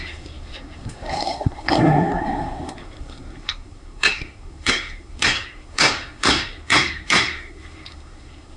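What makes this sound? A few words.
hammer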